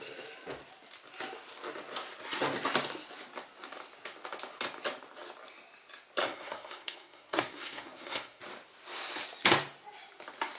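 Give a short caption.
Utility knife slicing through packing tape on a cardboard parcel, with irregular scraping, rustling and tearing of tape and cardboard as the box is handled and opened.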